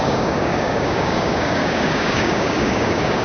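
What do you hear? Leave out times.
Steady wash of ocean surf on the beach, mixed with wind rumbling on the microphone.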